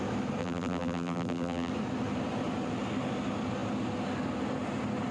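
Hydroelectric turbine-generator unit running in its powerhouse: a steady mechanical roar with a constant low hum.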